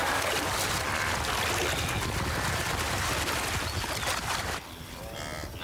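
Loud splashing and churning water as a wildebeest herd bolts from a crocodile's lunge at the water's edge. About four and a half seconds in, the splashing stops and repeated wildebeest calls take over.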